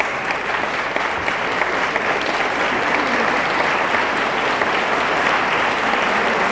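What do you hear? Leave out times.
Concert audience applauding: a long, steady round of clapping.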